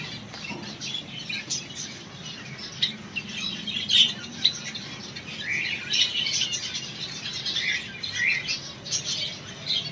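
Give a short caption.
A flock of captive finches and other small cage birds chirping and calling without pause, many voices overlapping into a dense chatter that swells into louder bursts several times.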